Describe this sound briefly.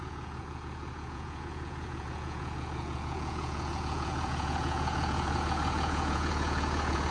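Third-generation Dodge Ram's 5.9 L Cummins inline-six turbo diesel idling steadily.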